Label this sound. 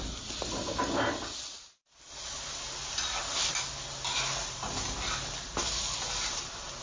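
frying food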